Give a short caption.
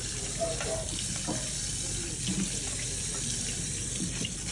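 Kitchen faucet running steadily into a sink and over a wet capuchin monkey being washed by hand.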